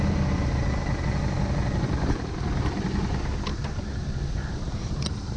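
Harley-Davidson Street 500's liquid-cooled 500cc V-twin engine running steadily as the motorcycle is ridden at slow speed.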